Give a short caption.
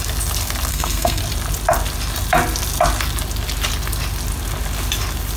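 Spoon stirring thick, cooked-down raw mango chutney in a stainless steel pan, over a faint steady sizzle of the mixture, whose water has cooked off. The spoon knocks against the pan a few times.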